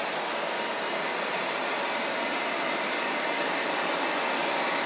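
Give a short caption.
Steady jet engine noise: an even rushing hiss with faint, steady high whining tones, not rising or falling.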